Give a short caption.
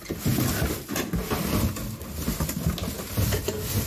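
Cardboard shipping box scraping and rubbing against a microwave oven as it is slid off, with plastic wrap crinkling, in long rustling stretches broken by a few short pauses.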